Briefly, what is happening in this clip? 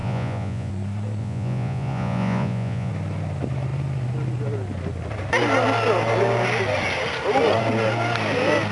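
Rock crawler buggy's engine running at low speed, its revs rising and falling several times as it crawls over the rocks.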